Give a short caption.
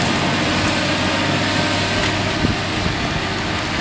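John Deere 6530 tractor's diesel engine running steadily under load while pulling a Moro four-furrow plough through the soil.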